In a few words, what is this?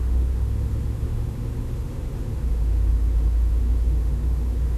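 rumble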